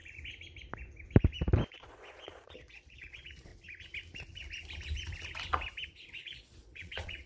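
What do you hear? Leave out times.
A brood of week-old ducklings peeping constantly in quick, high chirps, with a few sharp knocks.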